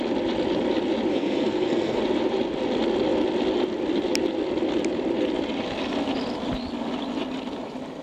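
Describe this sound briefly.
Classic luge board's wheels rolling fast on asphalt with wind over the helmet cam, a loud steady rolling noise.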